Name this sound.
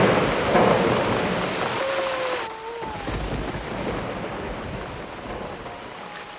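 thunderstorm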